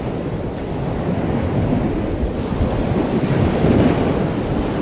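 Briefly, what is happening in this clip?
Ocean surf and wind: waves washing in.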